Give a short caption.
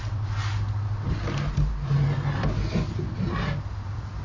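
A plywood sheet being handled on a workbench: wood rubbing and scraping.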